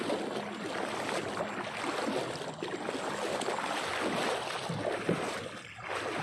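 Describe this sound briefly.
Irregular rustling and trickling water noise from moving through tall wet grass along a shallow ditch, with a few soft knocks.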